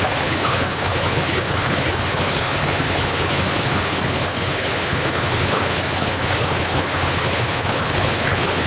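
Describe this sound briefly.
Steady rushing of wind and choppy water washing against the shore.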